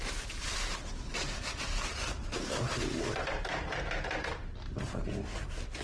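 Brown paper towel scrubbed back and forth over a basketball shoe's rubber sole in quick repeated strokes, with crinkling of the paper: wiping the dust off the sole to give it grip.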